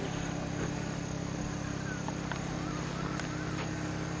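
Outdoor ambience: a steady low hum, with faint short chirps every second or so and a single click a little past halfway.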